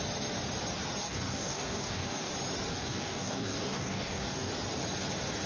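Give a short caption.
Steady, loud machine noise as a roller-blind fabric cutting machine runs.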